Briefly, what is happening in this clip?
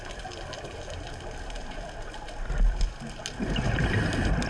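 Scuba regulator breathing heard underwater through a GoPro housing.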